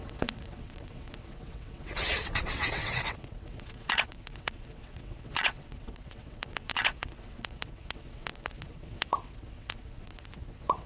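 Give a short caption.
Scattered short clicks and taps at irregular intervals.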